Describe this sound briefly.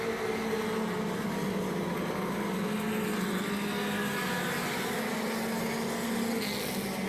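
Several race car engines running laps on a dirt oval, their pitch rising and falling as the cars throttle down into the turns and back up on the straights.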